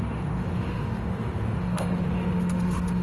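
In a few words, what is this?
hum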